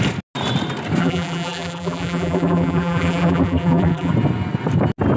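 Ride noise from inside a moving toto (electric rickshaw): wind buffeting the microphone, with road rumble and rattling. Twice it cuts off abruptly, about half a second in and near the end.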